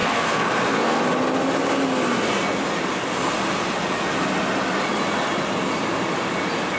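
Road traffic noise: a motor vehicle running, loudest about one and a half seconds in, then slowly fading.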